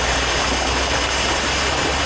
田份, 桃米里Puli Township - Cicadas and Flow sound
Irrigation channels, Cicadas sound, Flow sound
Zoom H2n MS+XY